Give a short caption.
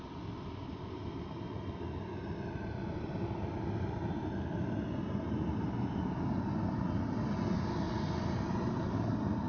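Kingtech K102G4+ model turbojet running on the ground, a steady jet whine and rush that grows gradually louder as the model rolls toward the microphone.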